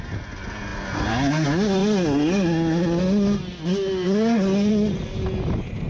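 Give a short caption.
KTM 125 SX single-cylinder two-stroke dirt bike engine revving hard under riding, its pitch rising and falling with the throttle.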